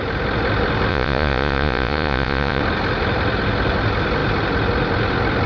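An engine running steadily, swelling a little over the first second and then holding level.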